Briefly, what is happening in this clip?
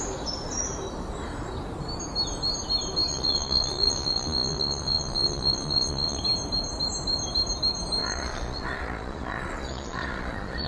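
Outdoor nature sounds.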